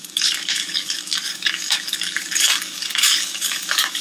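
Cooked rice tipped from a bowl into hot oil in a saute pan and spread out with a silicone spatula. Irregular crackles from the oil, with scrapes and clinks of the bowl and spatula against the pan.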